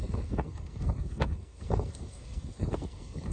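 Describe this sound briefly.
Storm-force wind gusting over the microphone: loud, rumbling buffeting that swells and eases from gust to gust.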